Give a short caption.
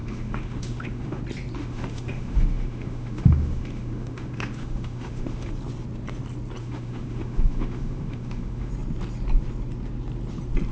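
Two people chewing and biting mouthfuls of dry biscuits, with many small wet clicks and crackles of mouth noise and a couple of soft low thumps.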